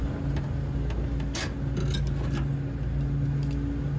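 A few light clicks and taps from a knife and butter being handled over a plate of cooked acorn squash halves, the sharpest about one and a half seconds in, over a steady low hum.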